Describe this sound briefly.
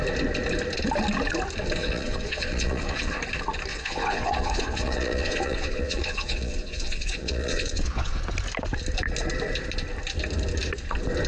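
Water sloshing and gurgling steadily, with scattered small splashes and knocks.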